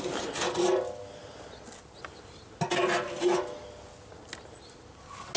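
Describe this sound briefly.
Metal scoop scraping clumped ash and oil-dry absorbent off the steel floor of a Breeo fire pit, in about five bouts of strokes with short pauses between. Under each bout the steel pit rings faintly.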